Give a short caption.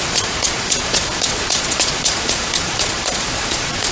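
Small sharp taps of a paintbrush being knocked against a finger, spattering white paint onto the page as stars.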